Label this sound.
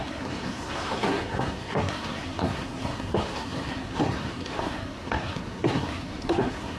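stirring pan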